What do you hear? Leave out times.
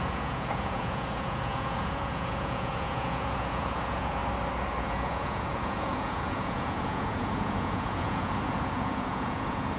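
Hitachi 180 excavator's diesel engine running steadily as the machine swings and digs, with a thin steady whine over the engine.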